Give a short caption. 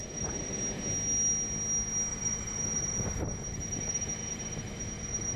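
Wind buffeting the microphone over a heavy engine running steadily.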